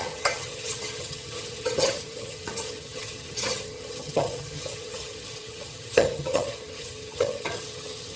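Metal spoon stirring onions, garlic and ginger sautéing in oil in a pot, with irregular scrapes and knocks against the pot over a steady sizzle. A faint steady hum runs underneath.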